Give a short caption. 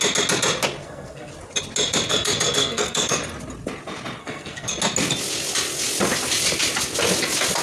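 Hammer driving a chisel into the sheet steel of a car's damaged rear body panel, cutting it free: runs of quick, ringing metal-on-metal strikes with short pauses.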